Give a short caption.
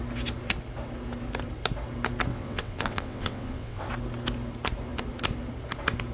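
Sheets of a 6x6 patterned cardstock paper pad being leafed through by hand: a string of light, irregular clicks and paper rustles as the pages are turned.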